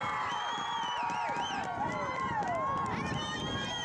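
Spectators cheering and shouting after a soccer goal, many high voices screaming and whooping at once. The sound cuts in suddenly and eases off near the end.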